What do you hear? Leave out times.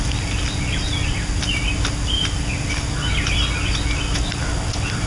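Hen pecking at a pile of feed pellets and scraps, a scatter of short sharp pecks over a low steady background rumble, with small birds chirping faintly now and then.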